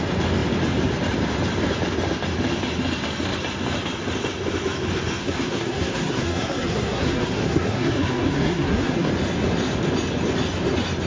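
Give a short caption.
Freight train of open gondola wagons rolling past, the wheels clattering over the rail joints under a steady low rumble.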